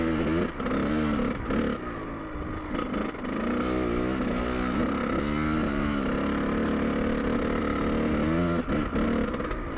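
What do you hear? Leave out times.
Kawasaki KX100 two-stroke dirt bike engine being ridden hard, revving up and down with the throttle so its pitch keeps rising and falling.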